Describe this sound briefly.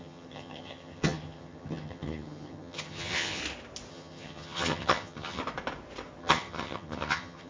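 Scattered clinks and knocks of kitchenware being handled: an enamel kettle set onto a tabletop stove's wire grill and a plastic thermos pot being moved and opened.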